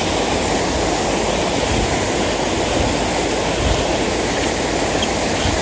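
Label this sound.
rushing noise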